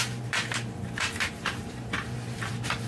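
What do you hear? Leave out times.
Bubble wrap popping under a white tube rolled across it.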